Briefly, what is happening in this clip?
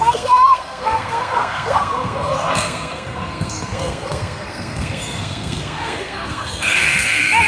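Basketball being dribbled on a hardwood gym floor, with sneakers squeaking as players move, echoing in a large gym.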